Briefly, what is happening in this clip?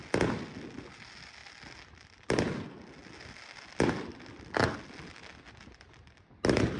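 Professional fireworks display.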